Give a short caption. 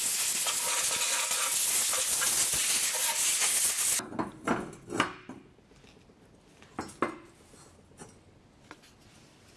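Cordless drill drilling out holes in the turbo flange of a cast-iron exhaust manifold, running in long stretches with a few short pauses.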